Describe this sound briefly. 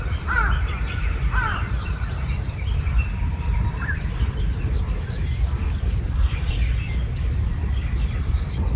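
Outdoor ambience of birds calling over a steady low rumble.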